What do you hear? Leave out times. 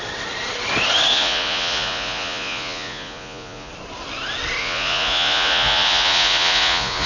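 Traxxas Stampede 4x4 RC truck's brushless motor (Turnigy 3665 3190kv, on a 3S LiPo) whining up in pitch as it accelerates, several times over.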